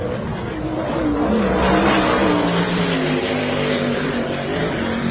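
High-speed racing powerboat engines running hard, their pitch wavering up and down and growing louder over the first two seconds.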